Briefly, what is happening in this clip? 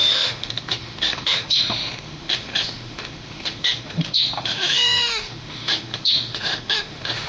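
Domestic cats calling: a tabby cat makes short clipped calls in clusters over a hissy background.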